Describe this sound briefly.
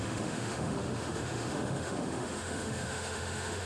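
Motorcycle engine running steadily while riding, under a loud, steady rushing noise.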